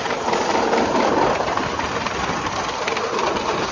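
Bulk feed truck's unloading auger running, conveying feed down the boom into a bulk feeder bin: a steady rushing noise.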